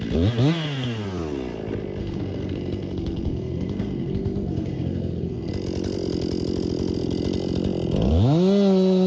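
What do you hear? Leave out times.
Stihl MS 261 C-M two-stroke chainsaw cutting through a large downed white pine log. The engine revs up to full throttle in several runs and drops back between them.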